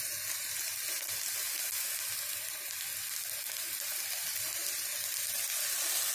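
Cabbage-and-chicken patties frying in a little vegetable oil in a frying pan over low heat: a steady sizzling hiss with scattered small crackles and pops.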